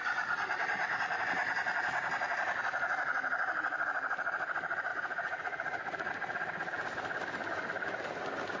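An 0 gauge model train, a steam locomotive hauling coaches, running past with a steady, fast rhythmic running noise. The noise eases slightly toward the end as the train goes by.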